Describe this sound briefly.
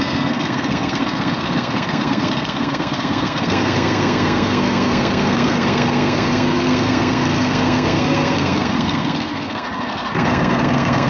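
Pasquali SB30 two-wheel tractor's engine running as it pulls a trailer.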